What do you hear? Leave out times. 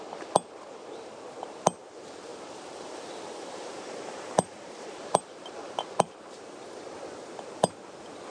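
Sharp metal-on-metal taps with a ringing ping, about eight of them at uneven intervals, from a hammer striking a steel drift set inside a Toyota Hilux front wheel hub to drive a part home during a wheel bearing replacement.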